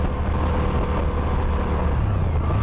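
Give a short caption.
Honda RC51 sport bike's V-twin engine running under way, heard from on the bike.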